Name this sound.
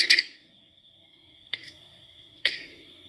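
spoon on saucer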